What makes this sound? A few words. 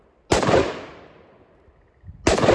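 rifle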